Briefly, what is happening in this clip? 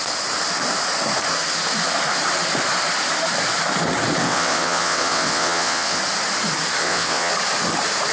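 Small waterfall pouring steadily into a swimming pool, with swimmers splashing in the water.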